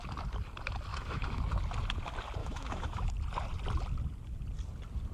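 A hooked fish splashing and thrashing at the water's surface as it is drawn into a landing net, with many short splashes and drips. Under it runs a steady low rumble of wind on the microphone.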